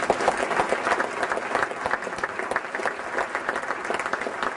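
Audience applauding, a dense patter of many hands clapping that carries on until near the end.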